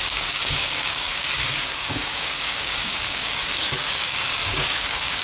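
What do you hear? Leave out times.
Dumplings sizzling in oil and a bubbling ketchup-and-gochujang sauce in a frying pan as the sauce reduces into a glaze. A spatula stirs them.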